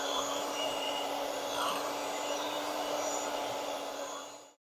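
Electric hand mixer running steadily with a constant hum, its beaters whipping cream and sugar in a glass bowl; it stops near the end.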